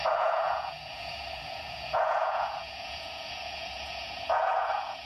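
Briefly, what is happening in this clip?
Sound decoder of an HO scale model steam locomotive playing through its small onboard speaker.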